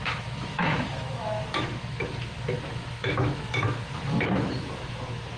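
Wooden spatula knocking and scraping against a stainless-steel pan as vegetables are stirred: about ten sharp knocks and clinks, the loudest about half a second in, a few with a short metallic ring.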